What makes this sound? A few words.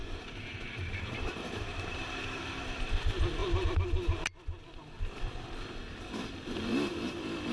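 dirt bike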